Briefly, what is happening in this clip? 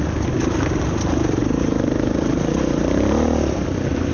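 Enduro dirt bike engine running under way on a rough track, its note rising and falling a little with the throttle.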